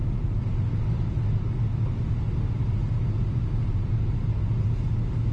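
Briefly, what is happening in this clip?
Cabin noise inside a Boeing 777-300ER: a steady low rumble of engines and airflow.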